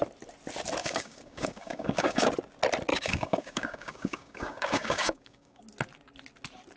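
Cardboard blaster boxes of hockey cards being opened and the card packs pulled out and set down on a table: irregular rustling, crinkling and light knocks, falling quieter about four and a half seconds in, with a few single taps after.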